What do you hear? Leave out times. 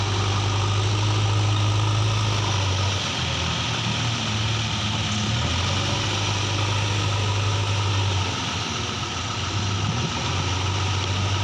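JCB 3DX backhoe loader's diesel engine running under load as the machine drives and works its front bucket.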